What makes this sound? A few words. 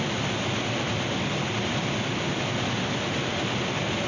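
noise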